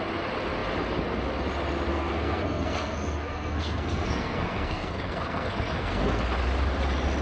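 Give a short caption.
Loaded Scania P440 6x6 dump truck, its 13-litre straight-six diesel pulling hard through mud, the engine note rising and falling as it works.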